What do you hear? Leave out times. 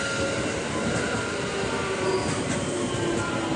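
521-series electric train pulling into a station: wheels rumbling and clicking over the rails, and the traction motors' whine sliding down in pitch as the train brakes to a stop.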